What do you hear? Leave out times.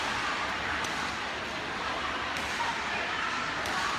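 Badminton rackets hitting a shuttlecock.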